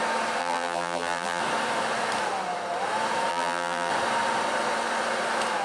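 Philips BHD006 EssentialCare 1600-watt travel hair dryer running on its maximum speed setting: a steady rush of air with a motor whine that dips briefly midway and falls near the end.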